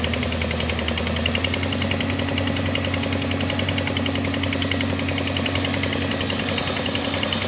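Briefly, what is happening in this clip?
Doosan DX220 excavator's diesel engine running steadily with a rapid, even clatter.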